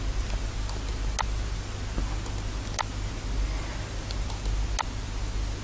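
Three sharp computer mouse clicks, about a second and a half to two seconds apart, with a few fainter ticks between them, over a faint steady low hum.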